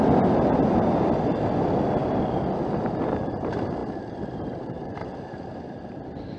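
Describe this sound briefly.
Motorcycle slowing down.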